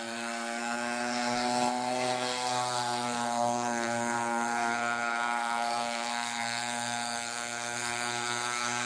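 RC model speedboat's motor running flat out, a steady high buzzing whine that holds nearly one pitch as the boat speeds across the water.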